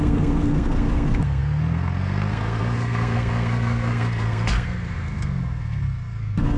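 Ford pickup's 7.3 V8 diesel revving hard, heard first from inside the cab and then from a distance: the engine pitch climbs, holds high, then drops away. A sharp crack sounds about four and a half seconds in, with a second, lighter one shortly after.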